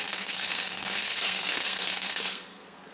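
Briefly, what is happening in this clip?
Wire-feed (MIG) welder striking short tack welds on steel: five separate bursts of crackling arc.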